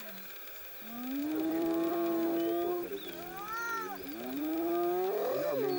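Drawn-out animal calls, several overlapping, that rise and bend in pitch. One long call is held from about half a second in, arching calls follow, and another rising call comes near the end.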